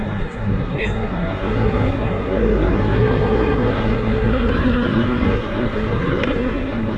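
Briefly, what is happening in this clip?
Husqvarna Svartpilen 401's single-cylinder engine running under the rider.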